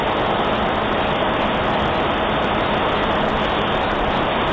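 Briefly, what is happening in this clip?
Electric pusher motor and propeller of a Reptile S800 RC flying wing running at a steady pitch, with loud airflow rushing over the onboard camera's microphone in flight.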